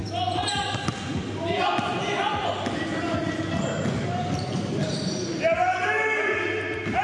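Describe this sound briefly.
Game sounds of basketball on a hardwood gym floor: the ball bouncing, with players' voices calling out, echoing in a large hall.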